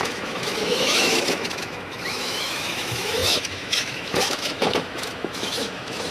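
Radio-controlled monster truck running on a dirt track: motor and tyres on loose dirt, with several sharp knocks from landings and chassis hits about three to four and a half seconds in.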